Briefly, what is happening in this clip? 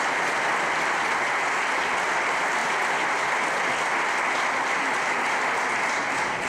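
Audience applauding in a concert hall.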